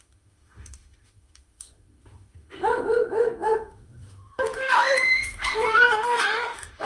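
Dog yipping and whining, high-pitched: a quick run of short yips about two and a half seconds in, then a longer stretch of rising and falling whines and yips.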